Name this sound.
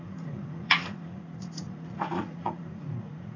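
clicks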